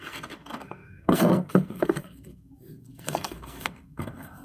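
Hands handling packaging inside a cardboard box: short rustles, scrapes and light knocks of cardboard boxes and sample packets, with the loudest bursts about one and a half seconds in and again around three and a half seconds.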